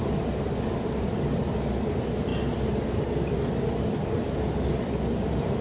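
A steady low rushing noise that holds an even level throughout.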